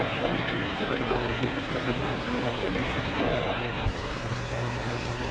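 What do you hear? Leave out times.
Heavy static and band noise from an AM receiver on the 75-metre band.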